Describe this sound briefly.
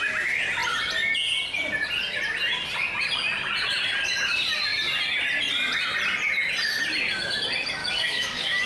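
White-rumped shamas singing, several at once: a dense, unbroken run of quick whistled phrases, slurred notes and chatter.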